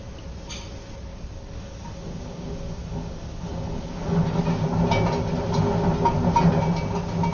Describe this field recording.
Rain and wind heard through my kitchen geyser.